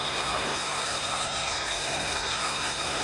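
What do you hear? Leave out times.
F-35B fighter's jet engine running: a steady roar.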